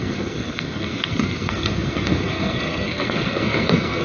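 An SUV rolling slowly over a dirt and gravel road: a quiet low rumble of engine and tyres, with scattered small clicks.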